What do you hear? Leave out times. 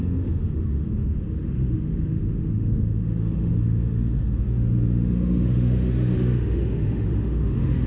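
Steady low rumble of wind on the microphone and road traffic while cycling along a busy road, with cars and motorcycles passing.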